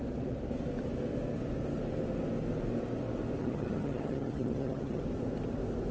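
Steady low rumble of a car's engine and tyres on the road, heard from inside the cabin while driving at a constant pace.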